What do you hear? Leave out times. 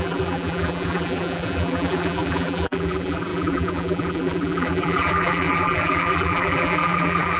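Vertical milling machine running.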